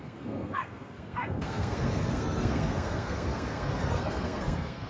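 Muddy floodwater rushing down a city street, a loud steady rush that starts after a cut about one and a half seconds in. Before it, over quieter background noise, come two short high yelps about a second in.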